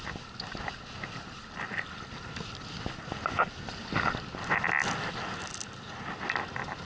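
Wind and water noise around a small inflatable boat at sea, with a few short knocks and rustles, the loudest about five seconds in.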